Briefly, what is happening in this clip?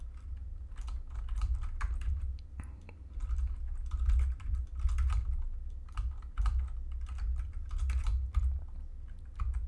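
Typing on a computer keyboard: irregular runs of quick keystrokes with short pauses between them, over a low rumble.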